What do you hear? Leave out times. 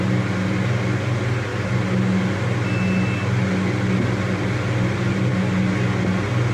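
Steady low hum with an even hiss.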